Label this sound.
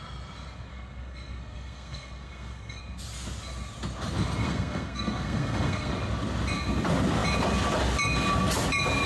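train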